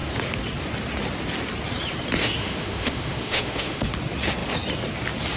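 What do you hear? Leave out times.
Hand trowel digging into soft, root-laced soil: irregular scraping and crunching strokes, some sharp and some soft, as the dirt is loosened and scooped out.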